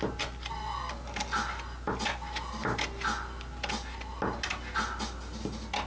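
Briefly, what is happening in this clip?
Metal palette knife scraping and tapping through thick wet gesso on drawing paper.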